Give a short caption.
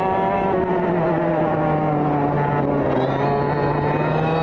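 TKM kart engine heard from the onboard camera, revving hard on the straights and dropping in pitch through the corners.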